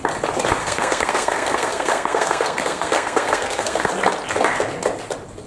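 Small audience applauding, many hands clapping together; the applause dies away about five and a half seconds in.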